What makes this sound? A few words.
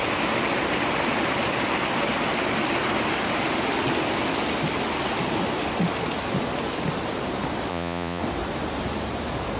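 creek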